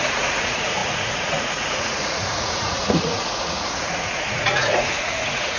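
Pork and red curry paste sizzling in a hot aluminium wok just after a splash of water has gone in, a steady hiss. A few scrapes of the spatula against the wok come in the second half.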